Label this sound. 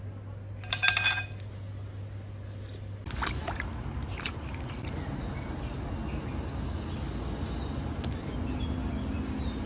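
water splashing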